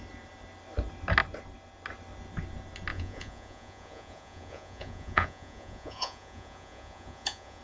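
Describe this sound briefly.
Metal spoon clinking and scraping against a cereal bowl in scattered sharp clicks.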